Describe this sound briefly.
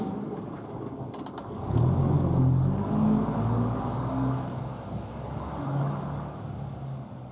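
Engine of a 1952 Bristol KSW double-decker bus running as the bus drives, with its note shifting through gear changes.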